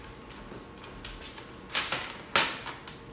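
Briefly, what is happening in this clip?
Vinyl wrap film being worked onto a car door by hand and squeegee.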